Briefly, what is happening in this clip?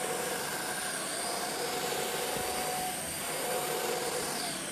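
Handheld electric paint sprayer running steadily while spraying finish onto a wood board, a high motor whine whose pitch dips slightly now and then.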